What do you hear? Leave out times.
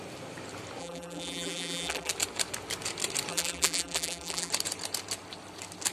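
A steady soft hiss.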